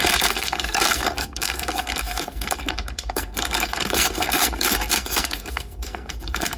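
Plastic toy packaging being handled and unwrapped by hand, crinkling and rustling in irregular bursts that thin out near the end.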